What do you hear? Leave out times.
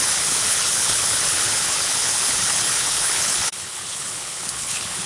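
Steady hiss of green bamboo tubes steaming over a wood fire.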